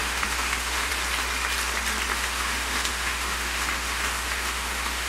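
Soft, steady applause and crowd noise from a large audience, over a low steady hum.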